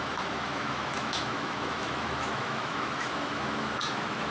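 Eating sounds: short, irregular smacks and clicks of a mouth chewing fried noodles with chicken, about six in all, over a steady background hiss.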